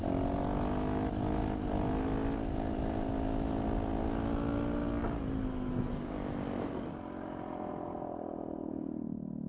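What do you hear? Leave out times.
Yamaha enduro motorcycle engine running and revving up and down while riding a rough track, with rattling and clattering from the bike over the bumps.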